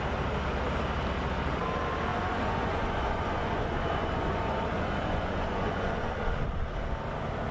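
LS MT240e compact tractor's diesel engine running steadily as the tractor is driven, with a brief louder burst about six and a half seconds in.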